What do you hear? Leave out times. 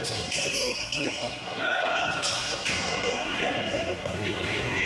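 Basketball game in a large gym: the ball bouncing on the wooden court again and again, with players' shouts and calls ringing around the hall.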